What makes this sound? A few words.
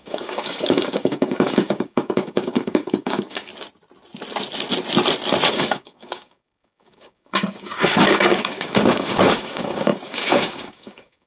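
plastic bag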